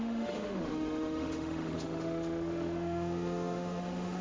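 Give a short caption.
Talbot Sunbeam 1600 Ti's 1.6-litre four-cylinder engine under race load, heard from inside the cabin. Its pitch climbs through each gear and drops sharply at the gear changes and lifts for corners, several times.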